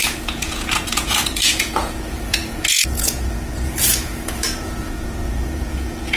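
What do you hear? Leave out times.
Double-sided tape and thin hardwood strips being handled.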